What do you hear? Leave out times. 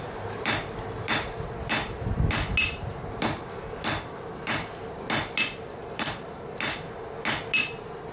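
Hand hammer striking a red-hot steel bar on an anvil.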